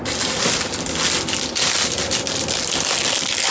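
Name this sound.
handling noise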